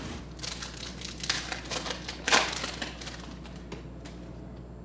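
Wrapper of a trading-card pack crinkling as it is opened and the cards are pulled out, in several rustles over the first three seconds or so, then quieter handling.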